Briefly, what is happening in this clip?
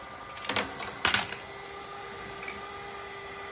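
Lego Great Ball Contraption double bucket wheel module running: a steady motor and gear whir under irregular bursts of small plastic balls clicking and clattering as the buckets carry and tip them.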